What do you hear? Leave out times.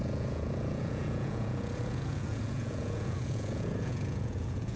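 ATV engine running steadily as the quad rides a dirt trail, heard up close from the machine itself, with its speed rising and falling a little.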